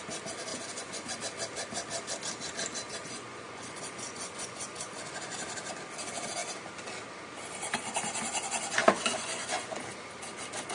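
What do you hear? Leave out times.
Wire hand brush scrubbing rust off a Nissan 240SX fuel sending unit's metal tubes and flange: a scratchy scraping in quick strokes, broken by a few sharp knocks.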